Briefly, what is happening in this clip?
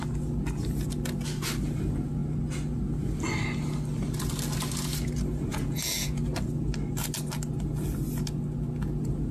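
Trading cards in clear plastic sleeves and holders being handled and set upright on plastic stands: scattered light clicks, taps and rustles, over a steady low hum.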